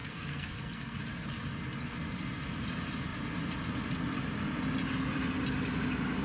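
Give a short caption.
Fendt 828 Vario tractor's six-cylinder diesel engine working under load as it pulls a Horsch Terrano 5 FX cultivator through the soil.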